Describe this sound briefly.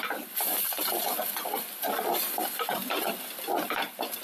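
Wooden spatula stirring and scraping thick ground-coconut masala paste around an earthenware clay pot, in irregular strokes. Under it, a light sizzle as the paste sautés in coconut oil.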